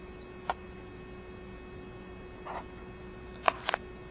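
Steady electrical hum, with a few short clicks and a rustle over it, two of the clicks coming close together near the end.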